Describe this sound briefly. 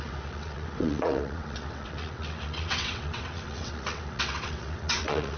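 Plastic housing shells of a Makita DTD154 impact driver clicking and knocking as they are handled and set down, with three louder knocks.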